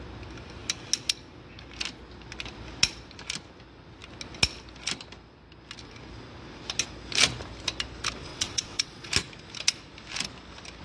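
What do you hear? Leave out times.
Two-way angle-adjusting device being worked by hand: many sharp metallic clicks, irregularly spaced and some in quick pairs. Each click comes as the load on the lever is released and the mechanism lets the arm step forward; under load it holds.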